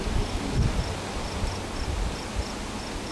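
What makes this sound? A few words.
insect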